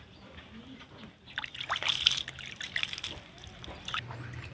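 Water splashing and trickling in a plastic basin as a wet baby monkey is dipped in and lifted out, water running off its fur back into the basin; the splashing starts about one and a half seconds in.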